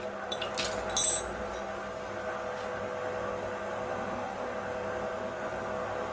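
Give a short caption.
Signora stand mixer's motor running with a steady whine.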